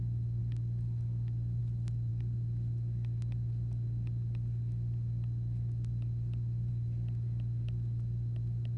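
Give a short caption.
A steady low hum, with faint, irregular light ticks of a stylus tapping the tablet screen as line numbers are written.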